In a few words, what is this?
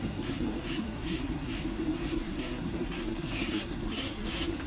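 scraping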